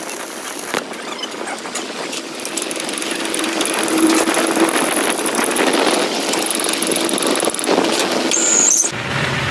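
Metal lathe turning a weld-built-up splined pinion shaft, the cutting tool scraping steel off the weld bead with scratchy, clicking cutting noise. It opens with about a second of arc-welding crackle, and near the end the sound gives way to a steadier low hum.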